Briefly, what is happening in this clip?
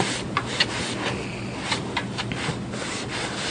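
A cat scratching at a cardboard box with its claws.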